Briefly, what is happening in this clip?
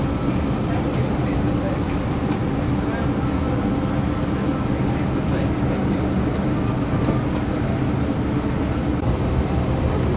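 Steady background noise inside a parked Boeing 777-300ER airliner cabin, the cabin air conditioning running, with indistinct passenger voices in the background.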